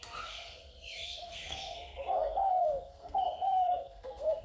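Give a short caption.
Spotted doves cooing over and over in a steady run of short, low coos.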